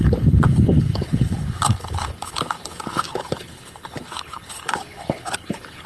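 Dry coconut shell halves clacking and knocking against one another in quick, irregular hollow clacks as the dried kernels are pried out by hand and the empty shells are tossed onto a pile. A low rumble fades out about one and a half seconds in.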